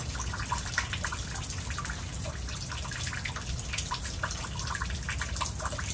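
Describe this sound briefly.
Meltwater dripping from icicles on the porch eaves and from ice-coated trees as an ice storm thaws: a dense, irregular patter of many drips and taps over a low steady rumble.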